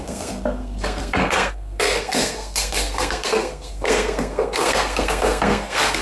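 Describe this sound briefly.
Cardboard product box being opened by hand.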